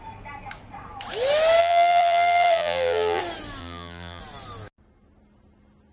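A click, then the JOMO Living cordless handheld vacuum's motor whines up quickly to a steady high pitch and runs for about a second before winding down with a falling whine as it is switched off. The sound cuts off suddenly about four and a half seconds in.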